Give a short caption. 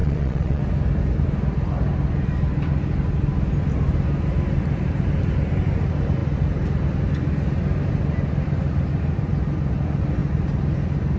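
A steady low engine hum that does not change, under faint street noise.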